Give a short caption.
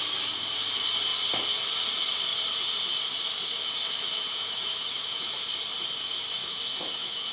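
Large sawmill band saw running and cutting through a banyan log: a steady, high-pitched noise from the blade.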